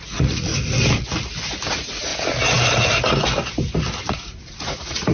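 Ribbon rustling and sliding as it is pulled off a spool and pinched into loops on a bow maker. A light knock comes about half a second in, and a louder rustle about two and a half seconds in.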